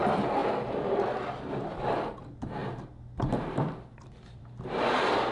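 Rustling and scraping handling noise, with a few sharp knocks about the middle and a short swell of rustling near the end.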